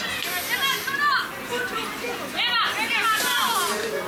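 Young girls' high-pitched voices calling and shouting, several at once, loudest about a second in and again near three seconds.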